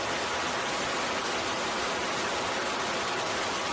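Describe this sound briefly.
Rocket engine firing on a test stand: a steady, loud rushing noise of the exhaust jet that holds even with no let-up.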